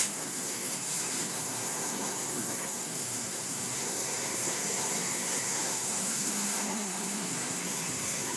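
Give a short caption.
Steady hiss and hum of car wash machinery.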